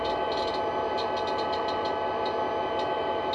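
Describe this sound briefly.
Model Class 59 locomotive's DCC sound decoder playing a recorded EMD 16-645 two-stroke diesel, through the model's small speaker. It idles steadily.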